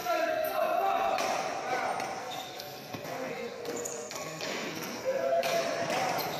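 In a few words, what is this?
badminton racket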